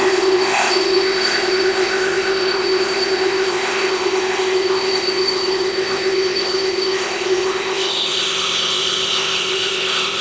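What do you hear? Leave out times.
CNC router spindle running at speed with a steady high whine over a loud, even machine noise.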